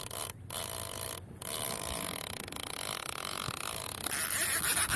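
Baitcasting reel's line-out clicker ratcheting as a fish pulls line off the spool, briefly stopping twice, then growing louder with a run of sharp clicks near the end as the reel is handled.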